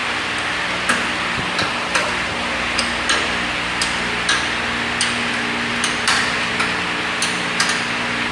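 Sharp metallic clicks at irregular intervals, roughly one or two a second, from a hand tool working the mounting bolts that fasten the 9FC21 corn mill to its steel stand, over a steady background hum.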